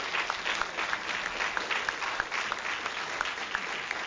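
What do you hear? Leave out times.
Audience applauding, a dense steady clapping that starts suddenly and carries on without letting up.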